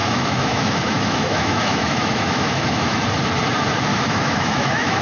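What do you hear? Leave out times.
Small waterfall falling into a rock pool, a steady rush of water throughout, with people's voices over it.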